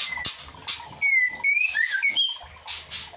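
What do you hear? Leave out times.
Female white-rumped shama calling to a male.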